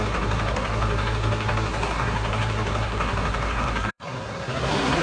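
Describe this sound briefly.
International DT466 turbo-diesel idling steadily.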